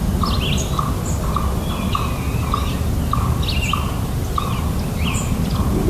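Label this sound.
owl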